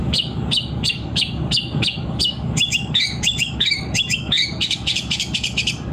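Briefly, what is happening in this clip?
Long-tailed shrike (cendet) singing a rapid, continuous chatter of sharp chirps, mimicking the squabbling calls of fighting tree sparrows.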